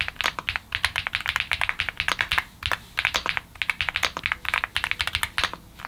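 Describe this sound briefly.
Typing on an Epomaker x Feker Galaxy80 mechanical keyboard with Feker White Marble linear switches: a quick, continuous run of keystrokes with a lower clash like marbles coming together, rounded off by higher clicks.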